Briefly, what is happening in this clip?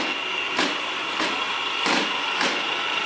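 A machine running with a steady high whine.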